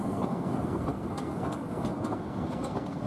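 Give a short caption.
GWR 5700 class pannier tank locomotive working a goods train past.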